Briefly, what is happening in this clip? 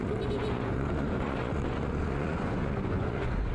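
Loud, steady wind buffeting and motorcycle engine noise while riding, picked up by an SJCAM 5000X action camera's built-in microphone, its external mic unplugged.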